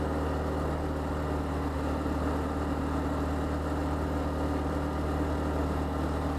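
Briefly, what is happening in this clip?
Honda Cross Cub 110's single-cylinder four-stroke engine running steadily at cruising speed, with a steady rush of wind, heard from the rider's seat.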